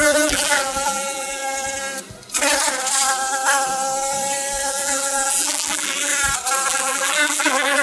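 Wings of a flying insect buzzing, a wavering drone that swells and fades, with a brief dip about two seconds in.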